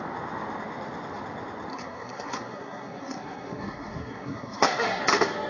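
Steady city traffic noise, with two sharp clacks about half a second apart near the end.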